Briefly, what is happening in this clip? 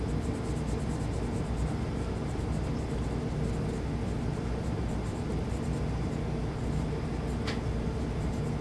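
Felt tip of a gun blue pen rubbing back and forth in short strokes on the S30V stainless steel tang of a folding knife blade, a faint scratchy writing sound over a steady low hum.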